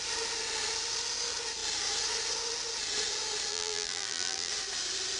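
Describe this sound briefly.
Lotos Cut40D air plasma cutter cutting through thick schedule 80 pipe: a loud, steady hiss of air with a steady hum from the arc.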